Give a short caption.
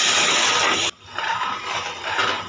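Hot onion-tomato masala sizzling and hissing loudly in a kadai as water hits it.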